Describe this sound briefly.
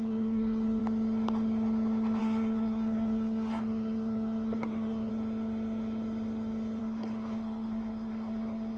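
Tilt table's hydraulic drive humming with one steady pitched tone as the platform slowly tilts the tracked vehicle over, with a few faint ticks now and then.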